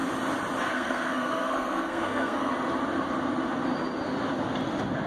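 MBTA Red Line subway car standing at the platform with its onboard equipment running: a steady hum and hiss before it pulls out.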